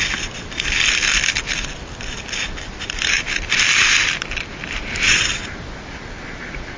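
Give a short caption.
Boots scuffing and scraping on bare granite on a steep downhill walk.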